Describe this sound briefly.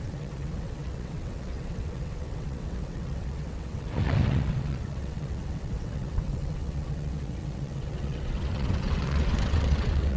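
GrainCorp 48 class diesel-electric locomotives, with six-cylinder Alco 251 engines, running steadily at low power as the train creeps forward.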